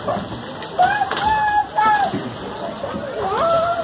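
A few faint, short pitched animal calls, spaced about a second apart, over a quiet room background.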